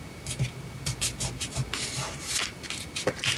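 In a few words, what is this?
paper handling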